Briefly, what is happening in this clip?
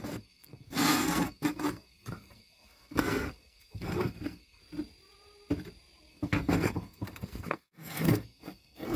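Pieces of steel angle iron being picked up, set down and shifted on a workbench: about a dozen separate knocks and clatters of metal on the bench with scraping between them.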